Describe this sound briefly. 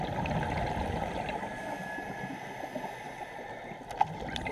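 Scuba regulator breathing underwater.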